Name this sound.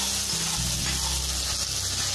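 sizzling oil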